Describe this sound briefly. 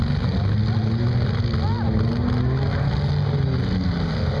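Engines of several compact demolition-derby cars running and revving at once, a continuous din whose pitch rises and falls as the cars accelerate and push against each other.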